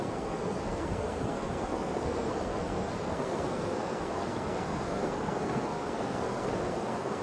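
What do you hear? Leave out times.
Shallow, stony river rushing steadily over rocks and riffles.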